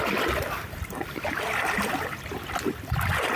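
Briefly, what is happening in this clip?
Shallow water sloshing and swishing in a few surges, churned by people wading through it.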